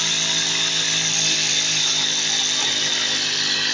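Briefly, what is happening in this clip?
Backpack brush cutter's petrol engine running at high, steady speed while its cutting head trims short grass.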